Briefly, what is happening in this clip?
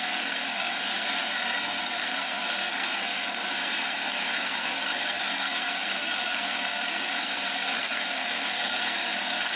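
A steady engine hum, even throughout.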